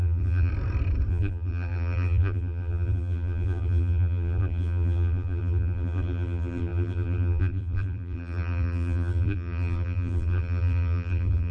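Steady low rumble of wind and riding noise on an action camera's microphone as it rolls along a street, with a few short clicks and rattles.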